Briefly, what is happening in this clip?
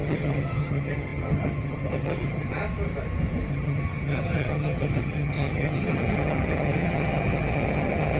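LIRR Budd M3 electric multiple-unit train running along the track, heard from the leading car: a steady rumble with wheels clicking over rail joints and switches.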